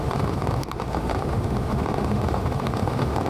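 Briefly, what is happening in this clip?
Steady patter of rain, even and unbroken.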